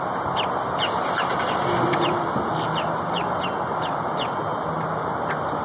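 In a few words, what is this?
grackle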